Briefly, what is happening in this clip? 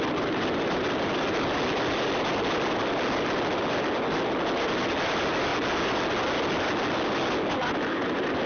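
Motor scooter running at speed, about 60 km/h, with heavy wind buffeting the microphone, loud and steady throughout.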